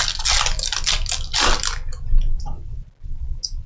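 Foil trading-card pack wrapper crinkling as the pack is torn open and the cards are slid out, in dense rustles for about two seconds, then a few faint clicks of card handling.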